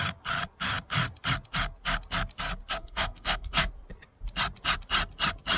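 A hand tool scraping back and forth on a wooden post in quick, even strokes, about three a second, with a short pause about four seconds in.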